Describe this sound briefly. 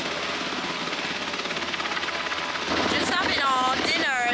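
Search-and-rescue helicopter flying overhead, its rotor and engine making a loud, steady, layered drone.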